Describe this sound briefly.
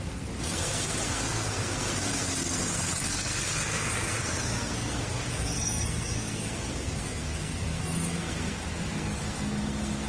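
Steady low background rumble.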